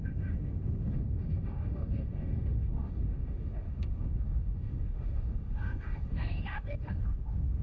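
Wind buffeting the camera microphone, a loud low rumble throughout, with people's voices heard faintly behind it, clearest about five and a half to seven seconds in.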